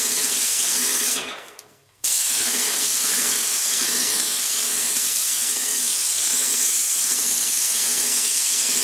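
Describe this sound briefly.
Wagner Control Pro 250M airless paint sprayer spraying through the tip on its extension wand: a loud, steady hiss of paint atomising, with a regular pulse underneath.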